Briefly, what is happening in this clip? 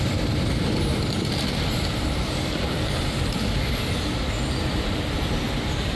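Steady traffic rumble from the airport roads.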